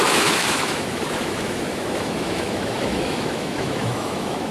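A scuba diver in full gear splashes into the sea at the start, then the churned water sloshes and fizzes steadily around him.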